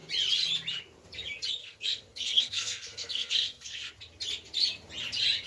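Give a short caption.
A flock of budgerigars chattering and warbling together: a dense, continuous stream of quick high chirps and squawks.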